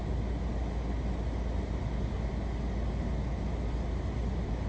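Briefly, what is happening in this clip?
Steady road and wind noise inside a car's cabin, with a heavy low rumble, driving slowly (about 40–50 km/h) on a snow-covered road in strong wind.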